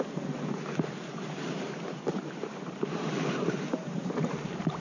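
Water splashing and lapping against a kayak's hull on a flowing river, with scattered small sharp knocks and drips through a steady watery hiss.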